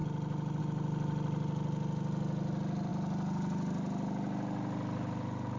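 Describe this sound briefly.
Engine of a 1952 Unit 614 crawler crane idling steadily.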